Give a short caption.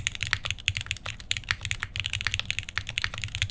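Continuous typing on a Keycult No. 1 Rev. 2 tenkeyless mechanical keyboard with lubed ZealPC Tealios linear switches, an aluminium full plate and GMK keycaps: a dense, steady stream of keystroke clacks.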